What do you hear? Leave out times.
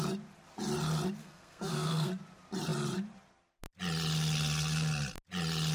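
Walrus calling: two separate calls.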